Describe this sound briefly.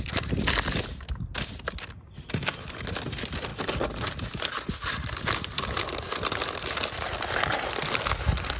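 Pink butcher paper crinkling and rustling as it is folded and rolled tightly around a smoked chuck roast, with brief pauses between folds.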